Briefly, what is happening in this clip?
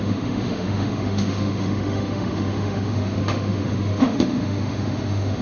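Steady low hum of bakery machinery running, with scattered light knocks and taps as a wooden rolling pin flattens dough on the counter.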